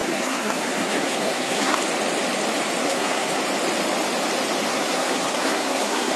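River water rushing steadily over rocks and rubble in shallow rapids.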